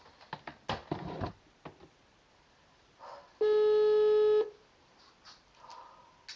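Telephone ringback tone heard down the line while a call connects: one steady beep about a second long. A cluster of clicks and knocks on the line comes before it, about half a second in.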